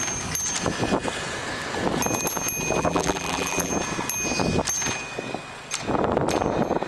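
Bicycle being ridden along a paved road: wind buffeting the microphone and road rumble, with repeated short metallic pings and clinks from the bike as it jolts over the surface.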